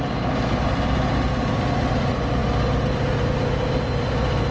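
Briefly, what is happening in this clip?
Metra F40PH diesel locomotive idling at a standstill: the steady low drone of its EMD 16-cylinder two-stroke engine, with a few steady higher tones over it.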